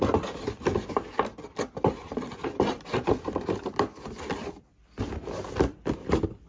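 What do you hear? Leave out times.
Rustling and crinkling of plastic bags and a paper instruction sheet from a plastic model kit being unpacked, full of small clicks.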